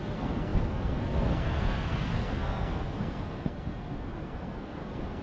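Sea surf washing against a rocky shore, with wind rumbling on the microphone. The surf swells louder about a half to two and a half seconds in, then eases.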